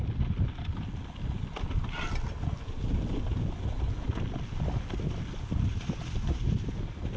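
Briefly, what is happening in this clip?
Wind buffeting an action-camera microphone, mixed with the rumble and rattle of a mountain bike's tyres and frame on a rough dirt trail at downhill speed.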